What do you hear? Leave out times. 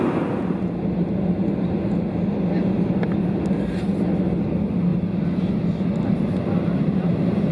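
Steady cabin noise of an Airbus A320 airliner in flight: the constant rush of airflow and engines heard from a passenger seat.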